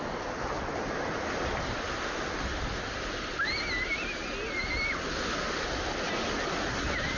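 Small waves breaking and washing up on a sandy shore in a steady rush. About three and a half seconds in, a high, wavering call rings out for about a second and a half, with a shorter one near the end.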